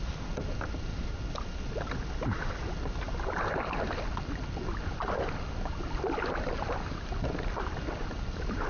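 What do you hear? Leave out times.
Kayak paddle strokes on calm water.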